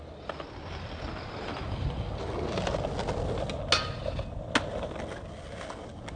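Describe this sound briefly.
Skateboard wheels rolling over street asphalt with a steady rough rumble. Sharp clacks come several times as the board pops and lands.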